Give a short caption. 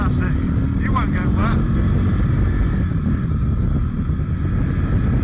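Enduro motorcycle engine heard from the rider's own bike, rising and falling in pitch as the throttle is worked along a trail.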